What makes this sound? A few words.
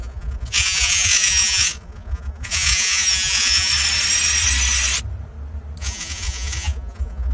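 cordless screwdriver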